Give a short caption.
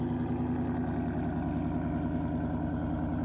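A 2019 Ford Mustang GT's 5.0 L V8 idling loudly just after starting, through a Corsa Xtreme active exhaust.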